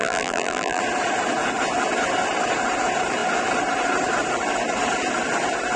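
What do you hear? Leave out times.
KL180 feed pellet machine with four rollers, driven by an electric motor, running steadily while pressing oat husk and oat powder into pellets.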